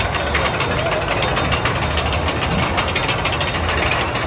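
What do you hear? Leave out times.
Mine-train roller coaster's chain lift running as the loaded train climbs the lift hill: a steady mechanical rumble with rapid, continuous clicking and clanking from the chain and anti-rollback.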